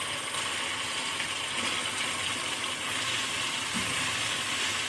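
Tomato masala with green chillies frying in oil in a karahi, a steady sizzle, with a spatula stirring it in the pan a few seconds in.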